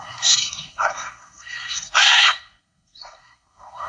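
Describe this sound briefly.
Green-winged macaws squawking: a string of short, harsh calls.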